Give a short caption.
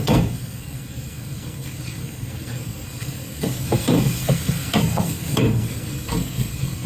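A ladle clatters and scrapes in a wok as minced pork is stir-fried, with sizzling over a gas wok burner's steady roar.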